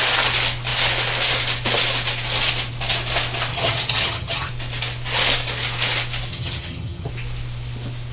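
Aluminium foil crinkling as it is pressed and crimped down around the rim of a disposable aluminium pan, in quick irregular scrunches that thin out toward the end.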